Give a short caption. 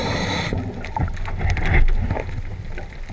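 Scuba diver breathing through a regulator underwater.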